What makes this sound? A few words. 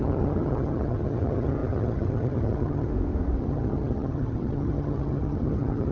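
jet airliner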